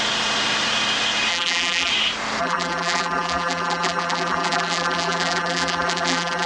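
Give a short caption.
Circular sawmill running, its large head saw sawing an oak cant: a steady machine drone.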